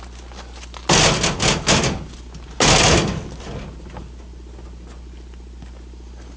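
Dry dead wood being handled for firewood: two loud bursts of cracking and knocking, one about a second in with several sharp strikes and a shorter one about three seconds in.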